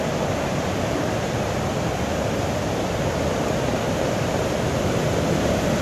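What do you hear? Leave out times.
Floodwater torrent of a river in spate: muddy water churning and rushing past, a dense steady rush with no let-up.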